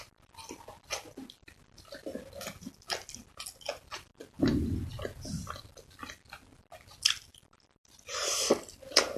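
Soft, close-miked eating sounds: a person chewing and biting lachcha paratha dipped in palak paneer, with many small wet mouth clicks. There is a low thump about halfway through and a louder rustle of chewing near the end.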